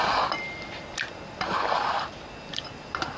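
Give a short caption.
Silicone whisk stirring thin pumpkin pie filling in a bowl: irregular wet swishing strokes with scattered sharp clinks against the bowl.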